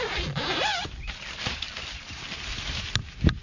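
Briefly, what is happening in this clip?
Vango Pulsar 300+ tent door zip being pulled open in several long rasping strokes, with tent fabric rustling.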